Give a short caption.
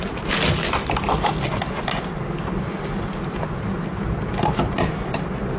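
Irregular clicks, taps and rustling from hands working pliers, wires and plastic tubing in a plastic enclosure box.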